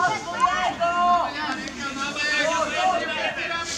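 Young footballers shouting and calling to one another on the pitch, several high-pitched voices overlapping.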